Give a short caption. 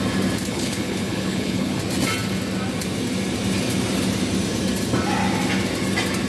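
Flux-cored arc welding: the steady crackling hiss of the arc.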